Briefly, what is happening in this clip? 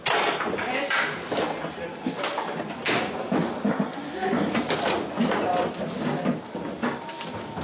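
Foosball played on a Rosengart table: the hard ball struck by the rod figures and banging off the table walls.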